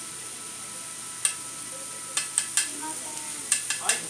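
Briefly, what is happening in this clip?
Steak sizzling steadily on a steel teppan griddle.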